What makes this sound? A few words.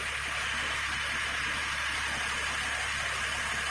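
fire engine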